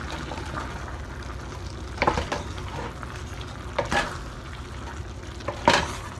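Wooden spatula stirring diced Spam and mixed vegetables in a stainless steel pot over a faint sizzle, knocking against the pot in three short clusters, roughly every two seconds.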